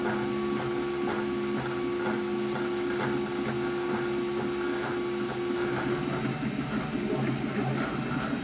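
Desktop FDM 3D printer running a print: the stepper motors whine with a few steady tones over a background hum as the print head moves, and the tone changes about six seconds in as the motion changes.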